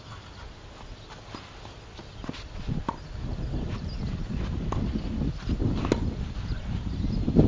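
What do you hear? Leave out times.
Tennis ball struck by rackets and bouncing on an artificial-grass court during a rally and serve.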